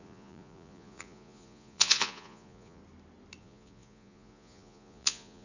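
Small sharp clicks of plastic and metal parts as a DPDT rocker switch is pried apart by hand with a small tool: a quick cluster of clicks about one and a half seconds in, and single clicks before and after it.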